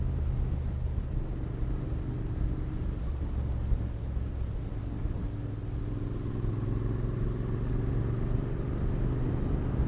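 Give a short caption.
Royal Enfield Interceptor 650's parallel-twin engine and exhaust running steadily under way, picked up by a helmet camera, with a dense low rumble and an engine note that shifts a little in pitch along the way.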